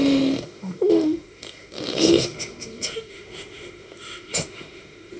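Baby's breathy giggles and short coos with quiet gaps between them and a sharp click about four seconds in, then a loud, high-pitched squeal of delight starting near the end.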